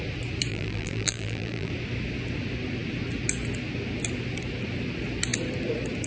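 Steady low indoor room hum, with a few small sharp clicks scattered through it.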